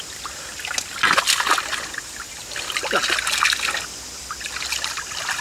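Hands splashing and sloshing through shallow muddy water while groping in the mud for catfish, in two irregular bursts of splashes about half a second in and again around two and a half seconds in.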